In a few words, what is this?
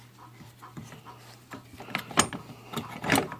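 chainsaw chain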